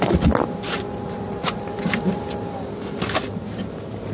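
Sheet-metal-covered beehive lid being lowered and set down on the hive box: a knock about half a second in, then a few light clicks and taps.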